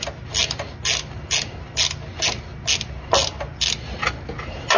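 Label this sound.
ratchet wrench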